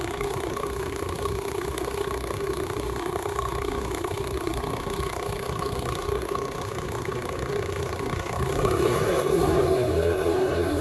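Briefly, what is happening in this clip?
Honda 2 hp air-cooled single-cylinder four-stroke outboard running under load.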